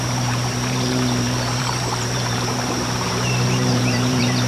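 Creek-side ambience: a faint wash of running water under a steady low hum, with a steady high thin whine. A few short chirps come in over the last couple of seconds.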